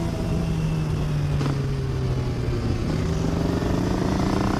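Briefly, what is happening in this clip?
Kawasaki KLX250S single-cylinder engine accelerating through the gears.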